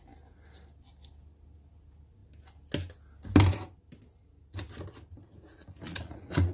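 Handling noise as a crested gecko is passed from hand to hand: five short, loud rustling scrapes, one close after another in the second half, the second the loudest, over a faint steady hum.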